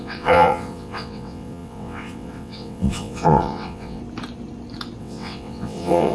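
Close-miked chewing of white rice, beans and stewed beef, with soft wet mouth clicks throughout and a couple of louder clicks about half a second in and near three and a half seconds in. A short hummed 'mm' near the end.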